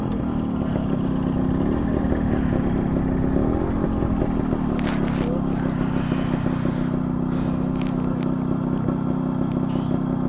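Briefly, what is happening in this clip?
Yamaha RX100's two-stroke single-cylinder engine heard from the saddle, running at a steady pitch while cruising.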